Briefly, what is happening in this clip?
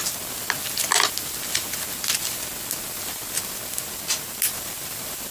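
Gold-leaf slime squeezed and kneaded between fingers, giving faint, irregular sticky clicks and small pops.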